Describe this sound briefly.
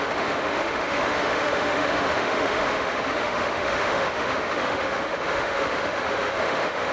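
Engine of an Uzbek-made irrigation pump unit running loudly and steadily at a constant speed.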